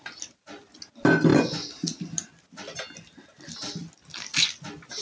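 Eating close to the microphone: a sharp bite about a second in, then chewing with many small crunches and clicks.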